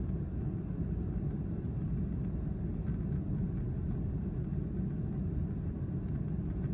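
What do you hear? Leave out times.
Steady cabin rumble of an Airbus A330-200 at takeoff power.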